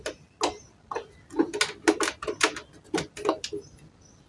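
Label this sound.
sewing machine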